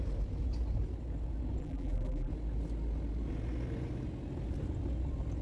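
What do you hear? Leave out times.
Engine and road noise of a passenger safari vehicle on the move: a steady low rumble.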